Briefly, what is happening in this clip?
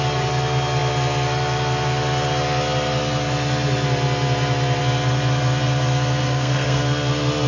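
Engine of a borehole drilling rig running steadily at an even speed, its pitch wavering only slightly.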